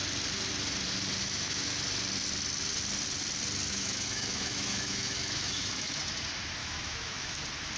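Steady outdoor hiss with a faint low hum underneath, a little louder from about two and a half seconds in and easing off after six.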